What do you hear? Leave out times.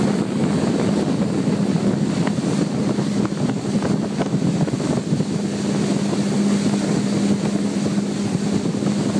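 Towboat's engine running steadily at speed, a constant low drone, under the rush of the wake and wind buffeting the microphone.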